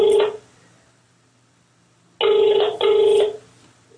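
Telephone ringback tone heard down the line by the caller: the end of one ring, then about two seconds later a double ring of two short, steady tones in quick succession, the Australian ring cadence.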